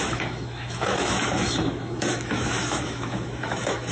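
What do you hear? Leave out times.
Brown paper shopping bag crinkling and crackling as a cat shifts around stuck inside it, in irregular sharp rustles.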